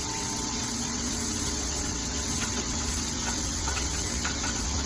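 A steady low electrical hum, with a few faint clicks of handling.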